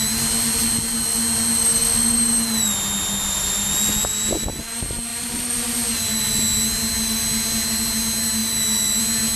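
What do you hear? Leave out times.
Tricopter's three motors and propellers running with a steady whine.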